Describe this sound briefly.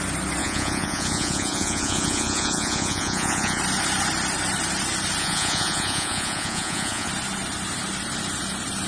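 A 5TGS-60-2C multi-crop thresher running steadily with a constant hum.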